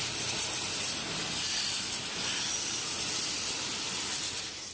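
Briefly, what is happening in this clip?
Steady hissing, scouring blast of a motor scooter chassis being blast-cleaned before powder coating.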